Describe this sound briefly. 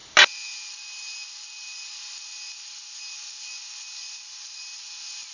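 Aluminium guide rail, end stops and clamps being handled and set on a plywood panel.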